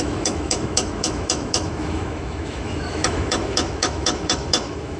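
Hammer tapping a broken-bolt screw extractor into the hole drilled in a snapped bolt on an engine head, to seat it before unscrewing. Two runs of about seven quick light taps, about four a second, with a short pause between.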